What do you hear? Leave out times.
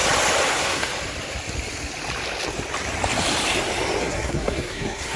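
Small sea waves lapping and washing up onto a shell-covered sand beach, each wash swelling and fading, with wind rumbling on the microphone.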